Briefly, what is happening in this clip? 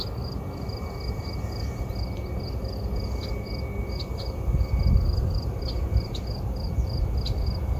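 Outdoor nature ambience: insects chirping in a steady pulsing rhythm throughout, with a few bird calls.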